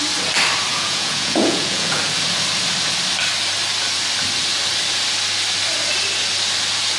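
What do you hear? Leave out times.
Steady sizzling of food frying in a pot on the stove, with a few light clicks and knocks as spice containers are handled over it.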